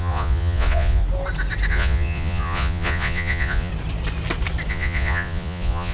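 Ducks quacking in several short runs of quick calls, over a steady low outdoor rumble, with a few thin high chirps from a small bird.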